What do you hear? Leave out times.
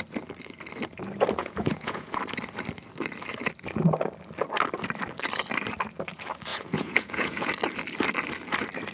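Close-miked biting and chewing of a sauce-glazed fried chicken drumstick, with wet, sticky mouth sounds and many irregular small clicks as the meat is torn from the bone.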